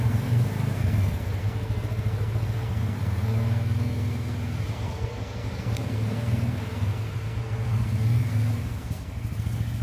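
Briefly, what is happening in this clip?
Polaris Sportsman 570 ATV's single-cylinder four-stroke engine running as the quad is ridden slowly around, the engine note rising and falling a little with the throttle.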